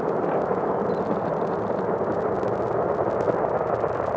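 Falcon 9 first stage's nine Merlin 1D rocket engines heard from several miles away during ascent: a steady, even rumble with a faint crackle through it.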